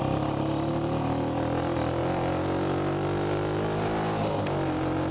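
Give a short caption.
Motorcycle engine running loud while being ridden.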